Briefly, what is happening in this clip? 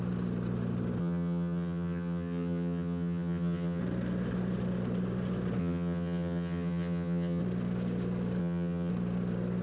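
Tractor engine running at a steady speed while driving a bush hog rotary cutter, a loud, even drone that holds unchanged throughout.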